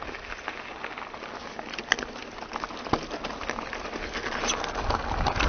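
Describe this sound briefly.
Santa Cruz Megatower mountain bike rolling over a gravel trail: tyres crunching on loose stones, with scattered small ticks and rattles from the bike.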